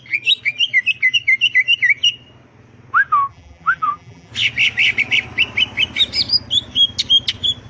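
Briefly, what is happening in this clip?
Male cucak ijo (green leafbird) singing in full voice.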